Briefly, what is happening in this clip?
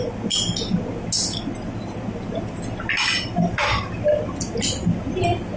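Table eating sounds: scattered light clinks of chopsticks against china bowls and plates, with short sipping noises from a bowl held to the mouth.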